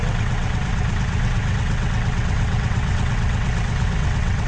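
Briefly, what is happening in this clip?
Bobcat compact tractor's diesel engine idling steadily.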